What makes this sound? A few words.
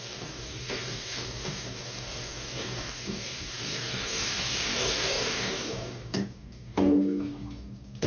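bathtub water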